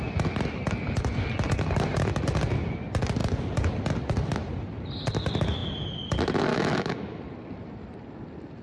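Aerial fireworks display: rapid, overlapping bangs and crackling shell bursts, then a falling whistle about five seconds in. One last dense burst follows about a second later, and after it the sound dies away.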